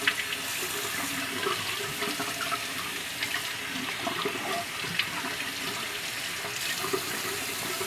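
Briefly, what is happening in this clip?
Water running steadily from a sink faucet, pouring over a newborn's head as her hair is rinsed.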